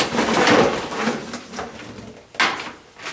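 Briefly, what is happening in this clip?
Cardboard box and plastic packaging being handled: flaps pulled, bags rustling.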